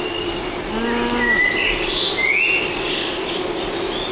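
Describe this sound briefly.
Cattle mooing in short calls now and then, over songbirds singing and chirping.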